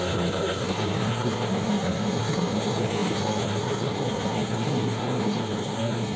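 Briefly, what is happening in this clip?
Mahindra Yuvo 575 tractor's 45 hp four-cylinder diesel engine running steadily under load while its rotary tiller churns wet mud, fading gradually as the tractor moves away.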